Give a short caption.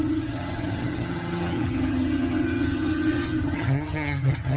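Honda Accord Euro R (CL7) 2.0-litre K20A four-cylinder engine heard through a Mugen titanium sport exhaust and sport-catalyst manifold.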